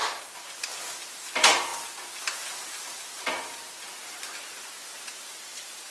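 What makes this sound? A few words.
wood fire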